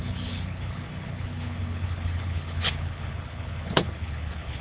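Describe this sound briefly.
Steady low rumble of a motor vehicle's engine running nearby, with a few short sharp clicks now and then.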